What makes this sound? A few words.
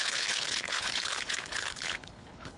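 aluminium foil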